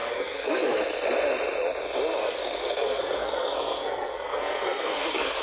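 Portable weather-band radio tuned to a NOAA Weather Radio station, putting out a steady static hiss with a faint, barely intelligible broadcast voice underneath: weak reception.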